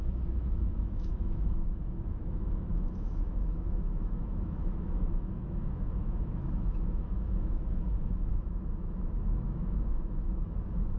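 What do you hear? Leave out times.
A car driving along a suburban road, heard from inside the cabin: a steady low rumble of engine and tyre noise.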